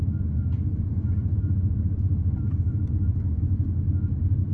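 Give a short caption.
Cabin noise of an Airbus A350-900 taxiing: a steady low rumble and hum from its Rolls-Royce Trent XWB engines at taxi power, heard from a seat inside the cabin, with a few faint clicks.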